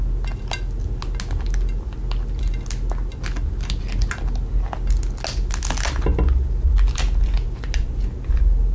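Hands breaking and pulling apart the shell of a cooked lobster claw: a run of small crackles and clicks of shell, thickest a little past the middle, over a steady low hum.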